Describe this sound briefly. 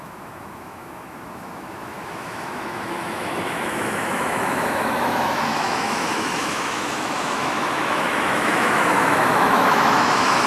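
Boeing 757-200 twin jet engines at takeoff thrust during the takeoff roll and climb-out.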